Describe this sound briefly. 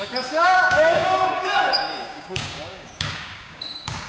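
A basketball game in an echoing sports hall: the ball bouncing on the wooden floor and sneakers squeaking in short high chirps.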